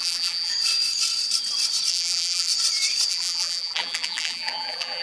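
A hand brush scrubbing the metal casing of an old Fujitsu air conditioner's compressor in quick, repeated scratchy strokes, with a few sharper scrapes near the end.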